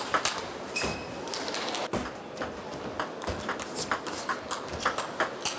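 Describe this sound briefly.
Table tennis rally: a celluloid-type ball struck by rubber-faced rackets and bouncing on the table, in a run of sharp, irregular clicks.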